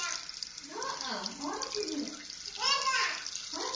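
Water running from a tap into a washbasin over a steel tumbler of homemade ice held under it to loosen it from the cup. The running water starts suddenly at the start.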